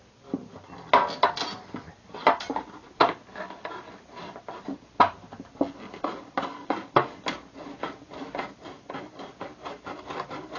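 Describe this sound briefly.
Knife blade sawing and scraping through the thin sheet metal of a cookie tin lid.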